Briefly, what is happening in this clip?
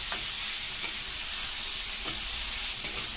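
Shredded cabbage with onion, chilli and tomato sizzling as it fries in an iron kadhai, stirred with a metal spatula that scrapes and clicks against the pan now and then.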